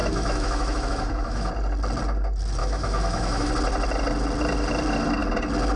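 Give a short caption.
A demolition derby car's 355 V8 running through open headers that poke straight up through the hood, loud and close, revving up and dropping back over and over as the car drives.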